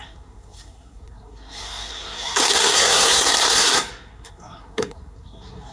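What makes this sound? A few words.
power tool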